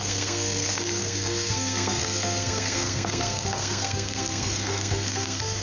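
Chopped onion, tomato and green chilli with chopped Veg Bytz sizzling steadily in hot oil in a non-stick pan, while a wooden spatula stirs the mixture, with small scraping clicks against the pan.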